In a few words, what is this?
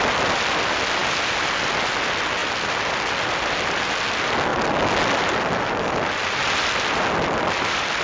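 wind noise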